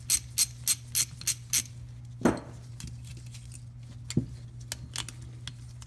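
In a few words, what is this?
ratchet wrench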